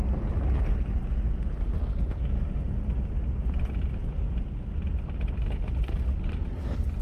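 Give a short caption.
A four-wheel-drive vehicle driving over desert sand, heard from inside the cab: a loud, steady low rumble of engine and tyres.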